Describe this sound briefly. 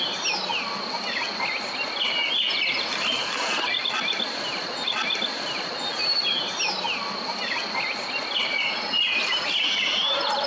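Several birds singing and chirping over a steady high-pitched whine.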